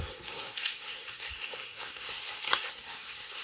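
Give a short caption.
A dog snuffling and nosing about close to the microphone, with a few soft clicks and rustles, all fairly faint.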